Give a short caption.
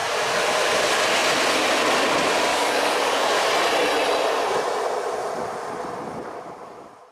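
PKP EP07 electric locomotive hauling a single wagon, approaching and passing on the track with wheels running on the rails.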